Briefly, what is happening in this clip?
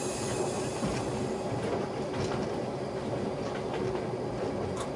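DQ-class diesel-electric locomotive running under load at the head of a loaded ore train: a steady engine drone with wheel-on-rail noise.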